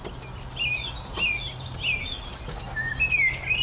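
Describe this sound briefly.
Woodland songbirds singing, many short chirps and trills from several birds.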